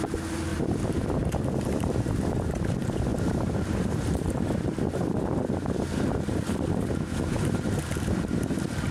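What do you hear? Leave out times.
Wind buffeting the microphone, gusty and loud, over the low steady drone of a passing car ferry's engines.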